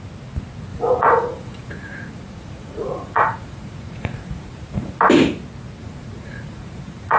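Chess app move sounds: short, sharp wooden clicks as pieces land on the squares, about five spread a second or two apart, one louder a little past halfway.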